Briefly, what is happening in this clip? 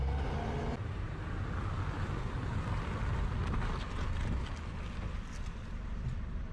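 A car door thuds shut.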